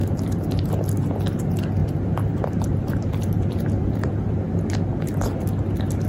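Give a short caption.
Italian greyhound puppy chewing the last piece of a dog dental chew: irregular small crunches and clicks of teeth on the chew, over a steady low hum.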